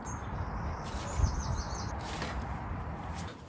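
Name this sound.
birds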